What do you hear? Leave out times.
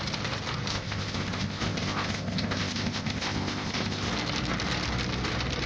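Rain falling on a car's roof and windscreen, heard from inside the moving car: a steady hiss of fine drop hits over a low hum of engine and tyres on the wet road.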